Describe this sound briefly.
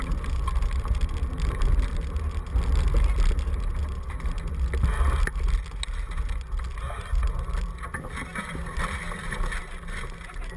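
Low rumble of a two-dog scooter rolling fast over a rough dirt track, heard through a camera mounted on its handlebar, with wind buffeting the microphone.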